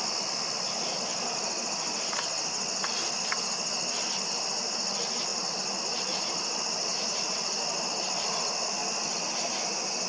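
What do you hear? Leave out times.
Steady high-pitched chorus of field insects trilling, with a few faint clicks.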